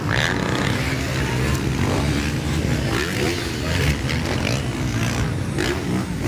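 Motocross dirt bikes racing on the track, their engines revving up and down.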